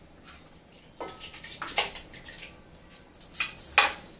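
Spoon knocking and scraping against a cooking pot as mutton curry is spooned in, several separate knocks with the loudest near the end.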